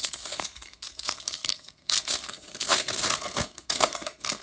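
Foil wrapper of a Topps Chrome trading card pack crinkling and tearing as it is ripped open by hand, in bursts of quick crackles, loudest a little over one and a half seconds in and again around two and a half to three and a half seconds in.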